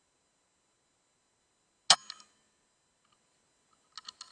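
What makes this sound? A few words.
air rifle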